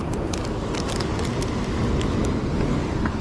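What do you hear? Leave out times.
Wind blowing across the microphone over the wash of the sea.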